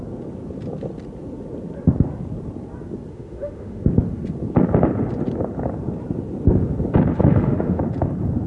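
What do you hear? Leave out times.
Aerial firework shells bursting, a string of a dozen or more sharp bangs at uneven intervals, each trailing off in an echoing rumble.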